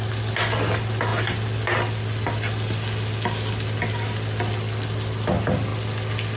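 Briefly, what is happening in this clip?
Onion and garlic sizzling in oil in a non-stick frying pan, with a wooden spoon knocking and scraping as chopped tomatoes are pushed off a wooden board into the pan.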